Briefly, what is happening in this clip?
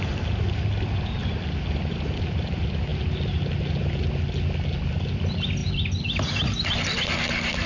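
Water trickling and lapping against a plastic kayak's side as a bass is let go over the edge.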